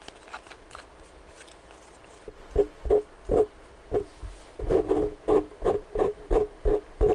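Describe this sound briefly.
Close-miked ASMR sounds.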